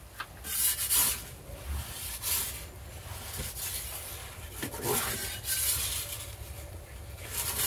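Metal pizza peel scraping across the stone floor of a Gozney Dome oven as the pizza is turned: about six short scrapes, one every second or so.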